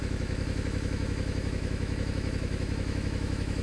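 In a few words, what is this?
motorcycle engine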